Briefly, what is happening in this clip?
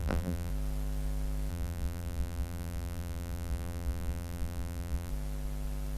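Steady low electrical mains hum, with three faint clicks.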